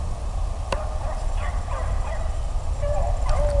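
Beagle pack baying faintly and intermittently while running a rabbit, over a steady low rumble.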